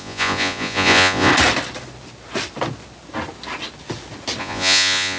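Scattered knocks and clicks of objects being handled, the loudest a sharp click just under one and a half seconds in, with a brief rustle around four and a half seconds in.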